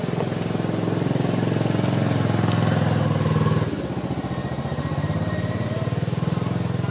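An engine running steadily with a low pulsing hum; its revs ease off about four seconds in.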